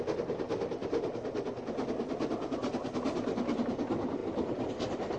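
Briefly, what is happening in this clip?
BR Standard Class 4 4-6-0 steam locomotive working a train.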